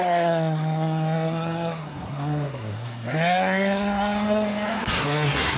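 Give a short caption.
Rally car engines revving hard as the cars pass on a gravel stage, the note rising and falling again and again through gear changes.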